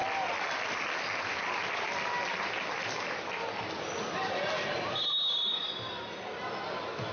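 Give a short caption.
Basketball game in a gym: a basketball dribbling on the hardwood court under steady crowd chatter and shouts, echoing in the large hall.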